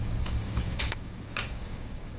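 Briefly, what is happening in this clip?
Wooden weight-driven escapement ticking, its wooden pallets catching the escape wheel teeth.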